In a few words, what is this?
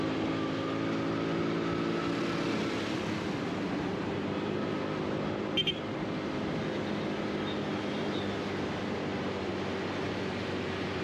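motorbike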